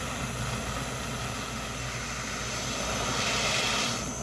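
Hand-held propane torch burning steadily with a rushing hiss while its flame heats a bent steel brake caliper bracket to soften it for straightening. The hiss grows louder and brighter for about a second near the end, then eases off.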